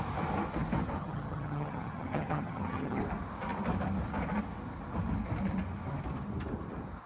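Steady road traffic noise from vehicles passing close by, dipping briefly just before the end.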